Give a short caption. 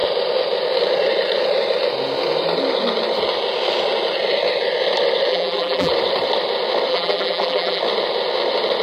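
Steady rain: an even hiss with small irregular ticks of falling drops.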